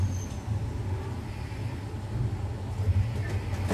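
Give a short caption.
Diesel railcar running slowly, heard from the cab: a steady low engine rumble with scattered sharp clicks from the wheels over rail joints and points.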